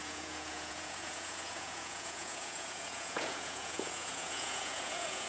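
A steady high hiss, with a truck's diesel engine running low underneath as the truck is towed up the slope.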